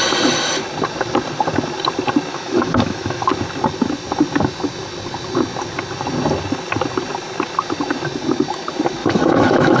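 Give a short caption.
Scuba diver breathing through a regulator underwater.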